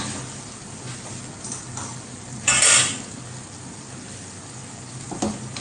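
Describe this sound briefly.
A spoon knocking and scraping against the inside of a metal cooking pot while stirring chicken and bell peppers.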